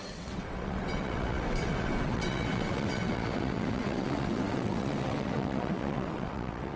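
Green-and-white light-rail streetcar passing close by on its tracks: a steady rumble of wheels on rail with a few sharp clicks, and thin high tones from the wheels and rails from about one to three seconds in.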